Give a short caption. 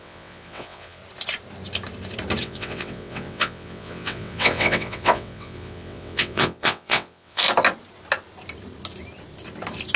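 Sharp metal clicks and taps as a screwdriver and pliers work at the swivel pad on a small vice's clamp screw.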